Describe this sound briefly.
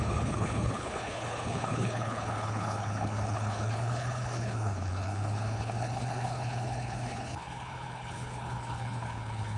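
Heavy diesel engine of earthmoving machinery running steadily.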